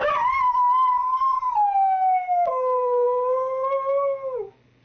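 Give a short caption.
A husky-type dog howling: four long howls with short pauses between them.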